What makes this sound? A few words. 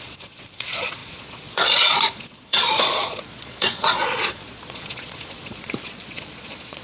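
frying curry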